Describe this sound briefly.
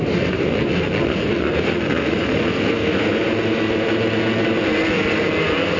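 A pack of motocross bikes.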